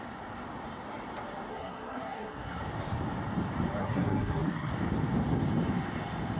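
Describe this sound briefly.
LMS Royal Scot class steam locomotive standing at the platform, simmering: a steady rumble and hiss that swells louder several times.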